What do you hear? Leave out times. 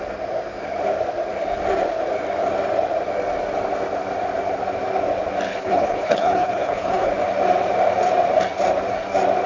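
Stick (immersion) blender running steadily in a tall glass beaker, emulsifying hot butter into egg yolk for sauce Hollandaise.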